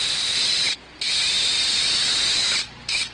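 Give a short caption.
Cordless drill running at full speed in repeated bursts, boring small screw holes in CPVC tubing.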